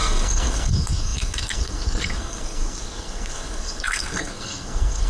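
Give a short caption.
Eggs cracked one after another against the rim of a stainless steel bowl, sharp taps at irregular intervals with the eggs dropping into the bowl.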